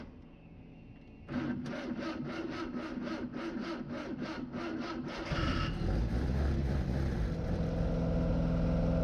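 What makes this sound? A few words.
V8 engine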